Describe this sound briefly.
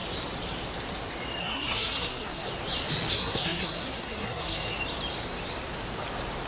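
Forest ambience.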